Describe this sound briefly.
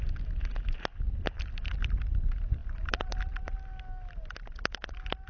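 Wind buffeting a helmet-camera microphone, with many sharp clicks and knocks, as skis and poles shift at the top of a snowy slope.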